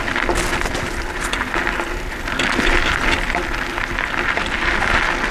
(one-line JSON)
{"title": "Medeniai, Lithuania, biking", "date": "2013-07-07 14:40:00", "description": "biking in the wind", "latitude": "55.50", "longitude": "25.68", "altitude": "163", "timezone": "Europe/Vilnius"}